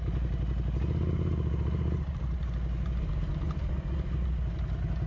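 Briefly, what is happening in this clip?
Ducati Scrambler Desert Sled's air-cooled 803 cc L-twin running under way on the road. The engine note steps up and down in pitch several times as the revs change.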